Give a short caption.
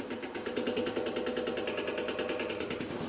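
Heavy diesel construction machinery running, with two long stretches of rapid, evenly repeated clattering impacts.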